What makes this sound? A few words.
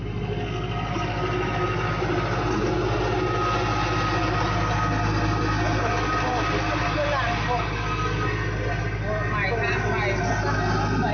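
welding machine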